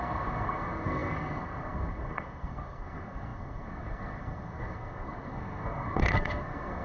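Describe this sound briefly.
Wind rushing over the microphone of a handlebar-mounted camera on a moving road bike, with steady road noise underneath.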